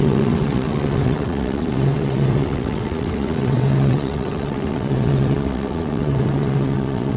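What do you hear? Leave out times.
A light helicopter's engine and rotor running steadily, heard from inside the cabin as it comes down to land, as a constant low hum.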